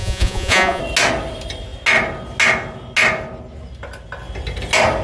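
Hammer striking steel: seven sharp ringing blows, mostly in pairs about half a second apart, over a low rumble that fades within the first second.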